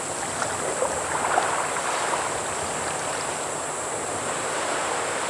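Surf washing onto a coral-rubble beach: a steady wash of small waves that swells a little about one and a half seconds in, with a few faint ticks.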